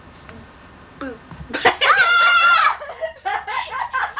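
A child's high-pitched, wavering squeal about a second long, just after a short sharp click, then a run of giggling.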